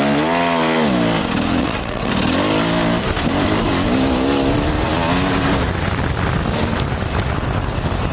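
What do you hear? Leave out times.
Gas Gas dirt bike engine ridden on a trail, its pitch rising and falling again and again as the throttle opens and closes.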